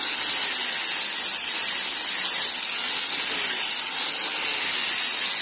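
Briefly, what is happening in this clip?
Angle grinder with a sanding disc grinding a wooden sickle handle.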